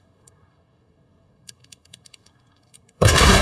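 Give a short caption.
A few faint clicks from a handheld remote detonator being pressed.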